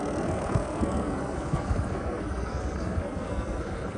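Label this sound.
e-bike riding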